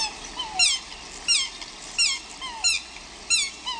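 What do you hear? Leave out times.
Swans calling: sharp, high squealing calls, each falling quickly in pitch.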